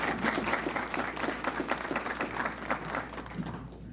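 Audience applauding after a speech, the clapping dying away near the end.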